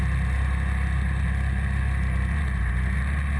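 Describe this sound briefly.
Motorcycle engine running at a steady cruise, with wind noise on the bike-mounted camera's microphone; the engine note changes only a little as the road curves.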